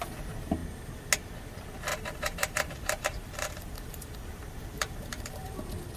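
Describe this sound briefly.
Light handling sounds at a sewing machine: corduroy cap panels rustling, with scattered clicks and taps.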